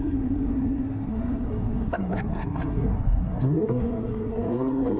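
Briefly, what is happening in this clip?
Porsche GT3's 4.0-litre flat-six engine through a Brooke Race Exhaust system, revving under acceleration.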